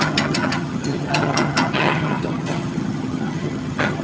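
Leaves frying in a pan of foaming fat, giving off a quick run of sharp crackling pops, then a second short run, over a steady low kitchen hum; a couple of louder knocks follow.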